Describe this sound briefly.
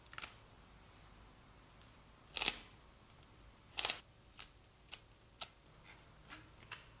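Hands handling a phone camera lens protector kit: scattered sharp clicks, taps and short rustles as a peel-off sticker is pulled from its backing and pressed onto the phone's camera bump.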